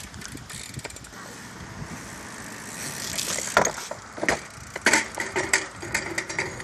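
BMX bike rolling on asphalt, its freewheel hub ticking. From about three and a half seconds in comes a string of sharp clacks and knocks as the bike comes off a bench and clatters onto the asphalt in a bail.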